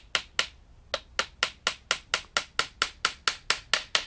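Hammer tapping small nails into a wooden screen frame: a quick, even run of light strikes, about four a second, with a short pause about a second in.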